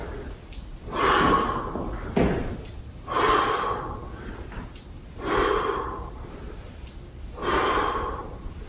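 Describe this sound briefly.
A man's faint breathing during bodyweight squats.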